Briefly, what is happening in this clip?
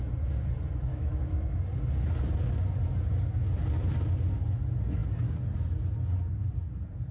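Tram running along its tracks.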